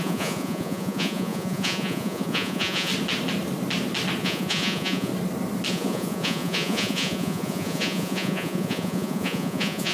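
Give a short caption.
Chalk tapping and scratching on a chalkboard as words are written, in irregular clusters of short clicks with brief pauses between, over a steady low room hum.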